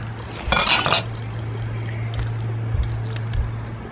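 A steel knife clinking against a glass tabletop about a second in, with a brief high ring, over a steady low hum; a few faint ticks follow.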